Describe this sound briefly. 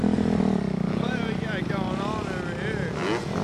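Sport quad (ATV) engines running on a dirt track, with people shouting and whooping a few times over the engine noise.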